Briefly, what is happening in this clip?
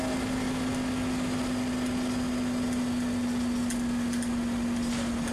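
A Scania Omnicity N230UD double-decker bus heard from inside the passenger saloon while driving, its nine-litre five-cylinder diesel and driveline running under a steady rumble of road noise. A steady whine runs over it, sinking slightly in pitch and wavering.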